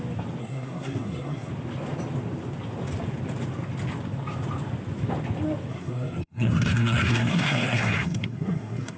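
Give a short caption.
Water at a rolling boil in a pot, bubbling with small pops, while an egg is lowered into it on a ladle.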